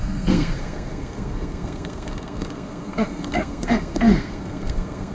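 Track-hoe (tracked excavator) diesel engine running steadily, with several short falling squeals from the machine about half a second in and again in quick succession in the second half.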